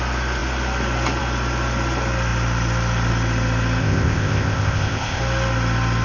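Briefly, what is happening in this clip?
Kato hydraulic excavator's diesel engine running steadily as the machine digs and swings.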